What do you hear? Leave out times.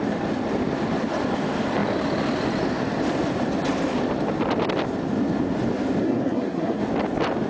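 Tatra tram heard from inside the passenger car while under way: a steady running rumble of motors and wheels on the rails.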